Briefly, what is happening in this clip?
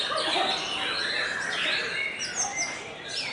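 White-rumped shama (murai batu) singing a fast, continuous stream of varied whistles and chirps, overlapped by other songbirds singing at the same time.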